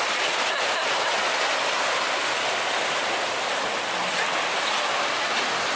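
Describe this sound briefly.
Small waves washing onto a sandy beach.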